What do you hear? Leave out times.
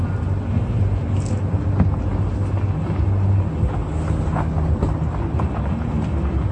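A car driving slowly, its engine and tyres making a steady low rumble with a few faint ticks.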